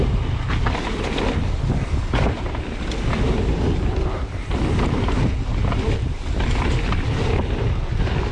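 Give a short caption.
Wind buffeting the microphone as a mountain bike is ridden fast along a dirt trail, with tyre noise and frequent clatters and knocks from the bike going over bumps.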